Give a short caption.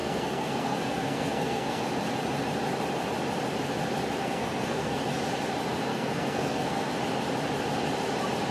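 A concrete pile pump feeding machine running: the pile pump pushes concrete into a steel pile mould while the metering trolley carries the mould along its track. The noise is loud, steady and unbroken.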